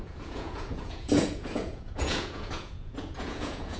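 A run of short scuffs and rustles, roughly two a second, the loudest about a second in and again about two seconds in: a person moving about and handling things on a concrete shop floor.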